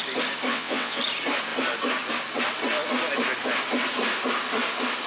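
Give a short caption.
Steam locomotive working steam as it approaches.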